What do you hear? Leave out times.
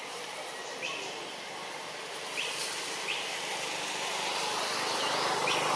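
Outdoor ambience.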